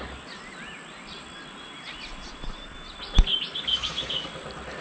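Small birds chirping faintly over steady outdoor hiss, with a quick run of chirps past the middle. One sharp click sounds about three and a half seconds in.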